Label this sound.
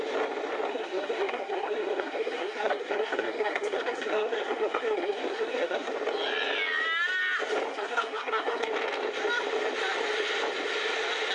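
ventilation blower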